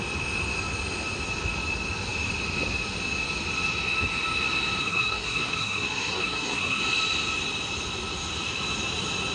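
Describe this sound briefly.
Airbus A321neo's Pratt & Whitney PW1100G geared turbofans at takeoff thrust through the takeoff roll and climb-out: a steady rush with high whining tones.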